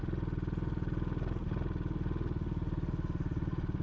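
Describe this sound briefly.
Small ATV (quad bike) engine running while being ridden, heard from the rider's seat.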